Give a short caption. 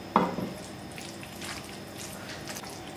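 A wooden spoon stirring minced meat and bow-tie pasta in a glass baking dish.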